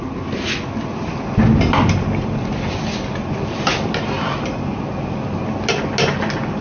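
A long metal ladle clinking and scraping against a stainless steel stockpot while stirring rice parboiling in boiling water, with several sharp clinks spread through and a louder low clatter about two seconds in.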